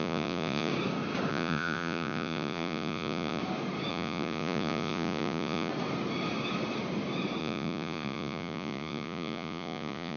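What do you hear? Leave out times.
R32 subway car running at speed across the Williamsburg Bridge, heard from inside: a steady rumble of wheels on rail, with a high metallic whine in several tones.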